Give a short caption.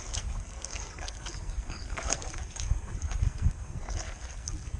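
Light paddle splashes and drips of water around an inflatable kayak, irregular and soft.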